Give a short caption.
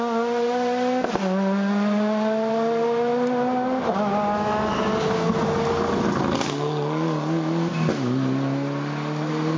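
Rally cars at full effort passing one after another, among them a Honda Civic Type R and a Mitsubishi Lancer Evolution. Each engine revs hard, climbing in pitch through a gear and dropping back at every shift, over and over, with the revs falling away under braking into corners.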